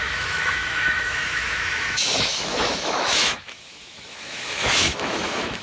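OpticWash cleaning machine running its wash cycle, heard from inside the chamber: a loud steady hiss of its spray jets with a faint high whine. The hiss surges twice with a sweeping sound, drops suddenly to a lull about three and a half seconds in, then builds back up.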